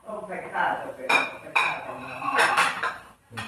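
White ceramic dinner plates set down on a granite countertop: a short clatter with several sharp clinks, the loudest about one, one and a half and two and a half seconds in, some with a brief ring.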